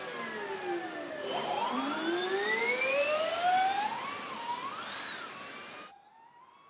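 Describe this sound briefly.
Audi Sport ABT Schaeffler Gen2 Formula E car's electric powertrain whining, the high-pitched whine sweeping up and down as the car accelerates and lifts.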